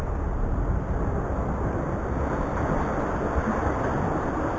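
Steady wind rumbling on the microphone over the wash of sea waves against jetty rocks.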